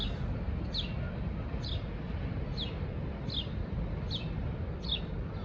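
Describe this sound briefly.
Freight train's wheels rumbling on the rails as the last boxcars of a CSX manifest roll away.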